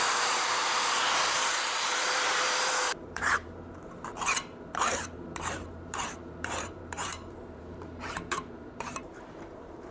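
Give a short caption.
Metabo angle grinder cutting a small sheet-metal plate clamped in a vise. Its whine drops in pitch as the disc bites and rises to a steady higher pitch when it runs free.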